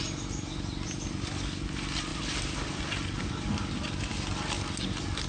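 Porterweed stems being snapped and pulled off by hand, leaves rustling with scattered sharp cracks, a few louder ones near the start and near the end, over a steady low rumble.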